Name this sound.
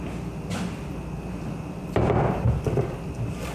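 bowl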